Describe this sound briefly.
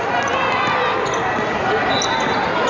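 Basketballs bouncing on a hardwood court amid an indistinct hubbub of many players' and spectators' voices, echoing in a large hall.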